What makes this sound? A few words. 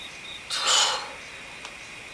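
breathing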